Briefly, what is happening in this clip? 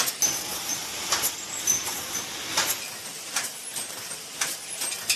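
A 3–6 mm wire mesh welding machine running in production: a steady rhythm of sharp clanks as it cycles through its weld strokes.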